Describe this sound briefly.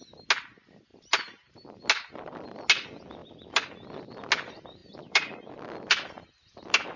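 Axe poll striking plastic felling wedges set in the back cut of a large conifer, driving them in to tip the tree.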